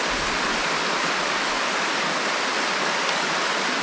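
A creek flowing, a steady rush of water with no breaks.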